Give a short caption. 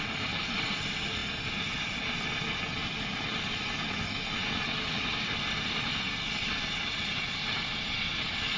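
Hand-held gas torch flame hissing as it melts sterling silver in a melting dish for casting.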